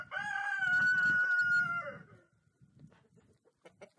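Rooster crowing: one long crow of about two seconds that holds a steady pitch and drops off at the end, followed by a few short, sharp sounds near the end.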